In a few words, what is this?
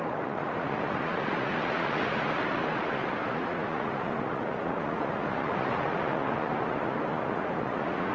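rushing noise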